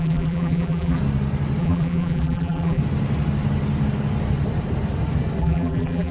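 Scania N94UB bus under way, heard from inside the passenger saloon: its rear-mounted nine-litre five-cylinder diesel engine runs under load over road and body noise. The engine note eases in the second half and drops in pitch near the end.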